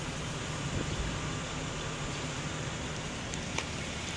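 Steady outdoor background noise with a low hum, and a few faint clicks near the end.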